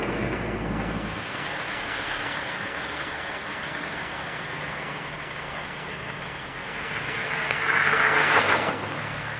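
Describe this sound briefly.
Diesel tractor-trailer trucks on the road.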